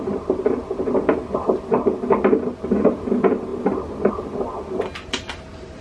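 Fetal heartbeat of a 38-week baby heard through an ultrasound machine's Doppler: fast, rhythmic whooshing pulses that stop about five seconds in, followed by a few sharp clicks.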